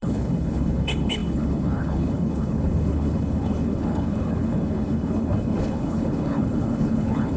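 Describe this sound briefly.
Steady engine, road and wind noise heard from inside a moving vehicle.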